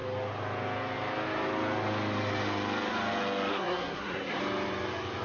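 Paramotor's small engine and propeller droning steadily, the pitch shifting a little partway through.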